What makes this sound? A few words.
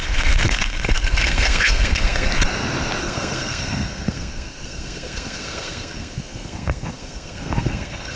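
surf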